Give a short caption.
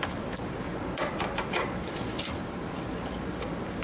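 Irregular sharp metallic clicks and ticks, singly and in quick clusters, from a 5 mm hex driver tightening the mounting bolts of a hydraulic disc brake caliper.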